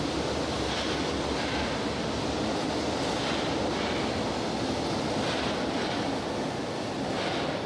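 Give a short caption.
São Paulo Metro Line 1-Blue train running through the tunnel by the station: a loud, steady rumble.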